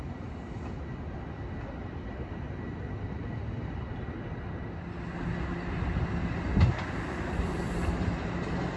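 TTC Toronto Rocket subway train running on open track: a steady rumble of wheels on rail that grows louder a little past halfway, when a steady hum joins in. A single sharp thump, the loudest sound, comes a second or so later.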